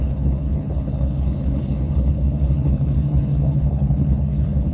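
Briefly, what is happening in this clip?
Diesel engines of squid-fishing boats running under way, a steady low drone with several held low hum tones.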